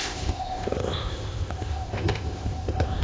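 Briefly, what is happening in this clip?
A 6.6-litre Duramax V8 turbo-diesel idling steadily, heard from inside the cab.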